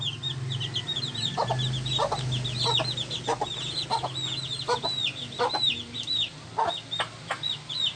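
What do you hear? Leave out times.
A flock of young chicks peeping continuously in quick, high, falling notes, over a steady run of short, lower clucks from a hen.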